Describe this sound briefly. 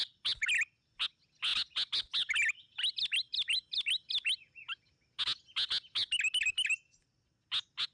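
Sooty-headed bulbuls (kutilang) chattering excitedly in rapid bursts of calls with short pauses between them: the agitated, quarrelsome calling used as a decoy call to draw rival bulbuls in.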